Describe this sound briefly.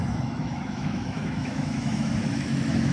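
Water jetting from a sprinkler nozzle under pump pressure, a steady spray hiss, over a steady low hum.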